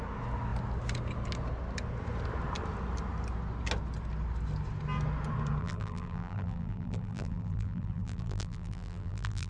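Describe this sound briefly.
Intermittent metallic clicks and clinks of hand tools and pliers working wires into a breaker panel, with a few sharper clicks.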